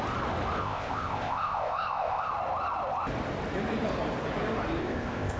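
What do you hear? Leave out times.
An emergency vehicle's siren yelping.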